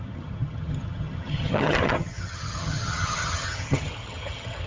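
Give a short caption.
Mountain bike tyres rolling fast on tarmac.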